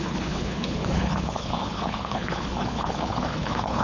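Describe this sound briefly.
Ford Ranger engine running steadily at low revs, heard from inside the cab while the truck drives over a rough four-wheel-drive track.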